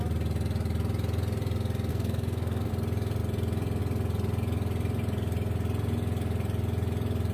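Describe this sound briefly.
Outrigger boat's engine running steadily under way, a loud low drone.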